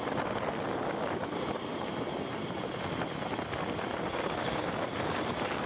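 Steady rush of wind over the microphone of a moving motorcycle, mixed with the bike's engine and road noise.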